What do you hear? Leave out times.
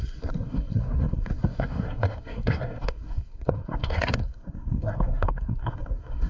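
Wind rumbling on the microphone while someone walks out of shallow seawater and across a pebbly beach, with many irregular splashing and crunching footsteps.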